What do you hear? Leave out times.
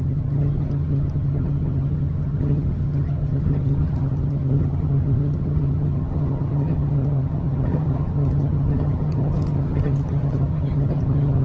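KiHa 283 series diesel railcar running, heard from on board: a steady low drone under a constant rumble of running noise, with faint scattered clicks and rattles.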